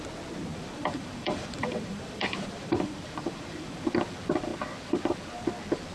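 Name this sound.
clicks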